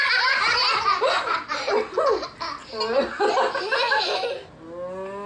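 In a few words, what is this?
voice and laughter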